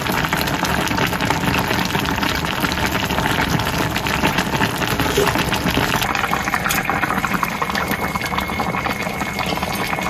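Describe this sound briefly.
Pot of kimchi stew bubbling on the stove.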